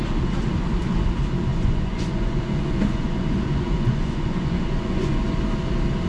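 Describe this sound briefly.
Cabin sound of a standing Bombardier Flexity Outlook streetcar: a steady low rumble with a constant hum from its onboard equipment, and a few faint clicks.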